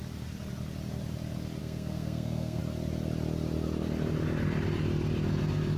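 An engine running steadily, unseen, growing gradually louder and loudest near the end.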